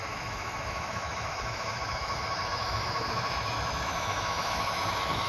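HO scale model train running on the layout: a steady hissing rumble with a faint whine, growing a little louder as it goes.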